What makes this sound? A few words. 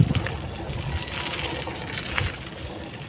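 wind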